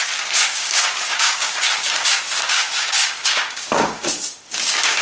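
Scissors snipping through kraft pattern paper, a steady run of crisp cuts about three to four a second. About four seconds in comes a louder rustle and bump as the paper is handled.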